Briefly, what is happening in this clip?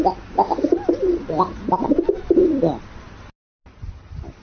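Domestic pigeon cooing in runs of quick coos, the pitch wavering up and down.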